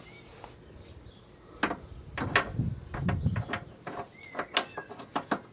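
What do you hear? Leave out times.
Metal hand tools clinking and knocking against steel front suspension parts, a socket wrench being fitted and handled at the control arm mounting.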